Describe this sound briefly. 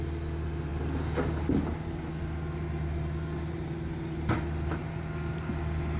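Small tracked excavator's diesel engine running at a steady pitch.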